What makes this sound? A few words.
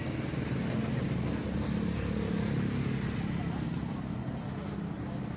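motorcycle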